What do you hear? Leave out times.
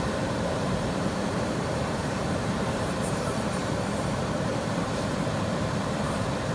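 2004 Chevy Impala driving, heard from inside the cabin: steady engine and road noise.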